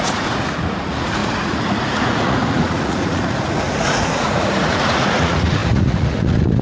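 Atlantic surf washing up a sandy cove and breaking against granite rocks: a steady rushing noise. In the last second or so, gusts of wind buffet the microphone, louder than the surf.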